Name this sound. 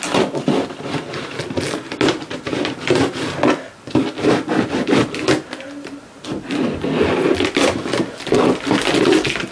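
packing tape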